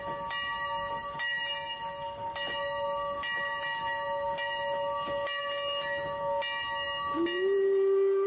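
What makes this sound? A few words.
locomotive bell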